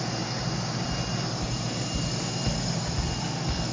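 Mobile crane's diesel engine running steadily under load while a precast concrete wall panel hangs from its hook.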